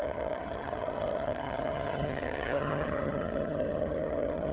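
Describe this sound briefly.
A 1/10-scale MST CFX RC crawler's 27-turn brushed motor and geared drivetrain whine as it drives, the pitch wavering up and down with the throttle.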